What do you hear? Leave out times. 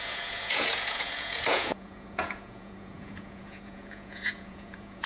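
Small hard-plastic 3D-printed parts handled and fitted together by hand: scattered clicks, taps and clacks of plastic, coming in clusters.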